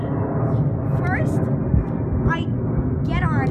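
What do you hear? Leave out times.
Steady low outdoor rumble.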